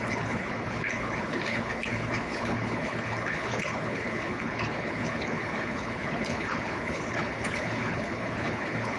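A raw tomato being bitten and chewed: a few soft, wet clicks and squelches over a steady background hum.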